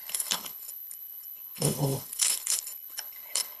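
A patterned paper panel being peeled up off a card base where it was stuck down, with a few short rasping tears, the loudest about two and a half seconds in.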